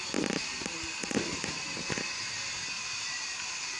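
A quick irregular run of sharp clicks and crackles during the first half, over a steady background hiss.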